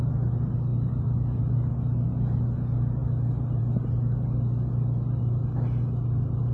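A steady low hum with a faint background hiss, as from a motor or fan running, with no change throughout.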